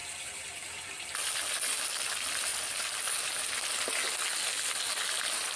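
Marinated chicken pieces frying in hot oil in a kadai on high heat: a steady dense sizzle that gets markedly louder about one and a half seconds in. A few light clicks of the metal spatula against the pan come in the second half.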